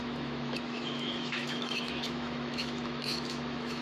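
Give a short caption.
A person chewing food close to the microphone: scattered small mouth clicks and smacks over a steady low hum.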